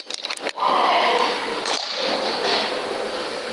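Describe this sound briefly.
Sharp clicks over a steady hiss.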